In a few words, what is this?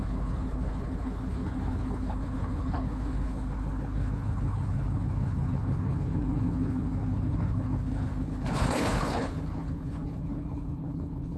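diesel engine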